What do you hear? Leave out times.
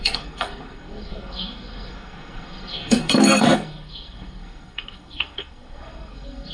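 Wrench and socket clinking on the engine's crankshaft bearing-cap bolts as they are tightened: a few light clicks early.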